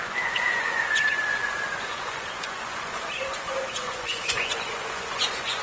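Steady high insect drone with a faint drawn-out bird-like call, and scattered soft clicks as ripe soursop fruit is pulled apart by hand.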